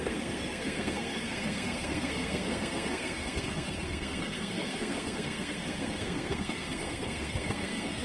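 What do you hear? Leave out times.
Steady rumble and road noise of a moving vehicle at a constant pace, with a faint high whine running through it.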